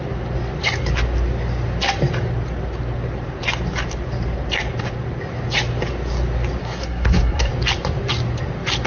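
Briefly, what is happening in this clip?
Hand-kneading a stiff glutinous rice flour dough in a stainless steel bowl with gloved hands: irregular soft squishes and sharp little clicks as the crumbly dough is pressed and worked together against the bowl, over a steady low hum.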